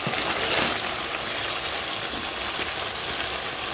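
Beef kidneys in tomato sauce simmering in a pot, a steady bubbling sizzle as the liquid reduces, with a couple of faint clicks in the first second.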